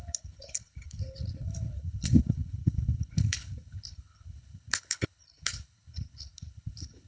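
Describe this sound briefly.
Tortoiseshell cat chewing and crunching small prey: irregular sharp clicks of teeth on bone.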